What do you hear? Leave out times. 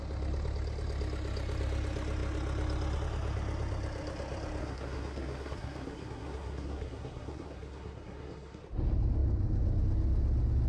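Tractor engine running steadily, heard from inside the cab as the tractor drives through snow.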